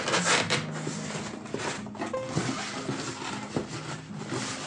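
Cardboard boxes rustling, scraping and knocking as they are handled and a smaller box is packed into a larger carton.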